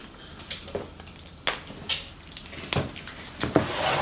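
Scattered light clicks and rustling of small toy packages being handled and unwrapped, with a longer crinkle near the end.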